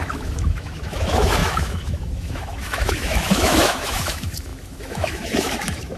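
Muddy pond water sloshing and swirling around the legs of someone wading through it, coming in uneven surges with each stride.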